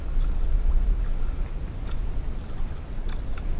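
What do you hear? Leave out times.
Paddles stroking through calm water beside an outrigger canoe.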